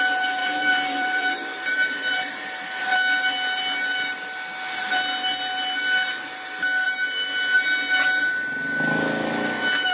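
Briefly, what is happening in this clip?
CNC router spindle whining steadily at a constant pitch while its carving bit cuts into a wooden panel, with the rough rasp of the cutter chipping wood.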